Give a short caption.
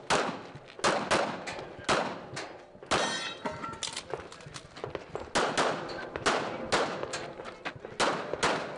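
Competition pistol shots fired in quick pairs and strings, some two dozen sharp cracks at uneven spacing, each with a short ringing tail.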